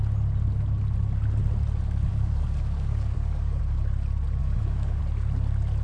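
Outboard motor of a small inflatable boat running steadily at low cruising speed, a constant low drone, with water washing along the boat.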